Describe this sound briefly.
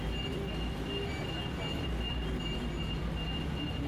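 Steady low rumble of a large store's background noise.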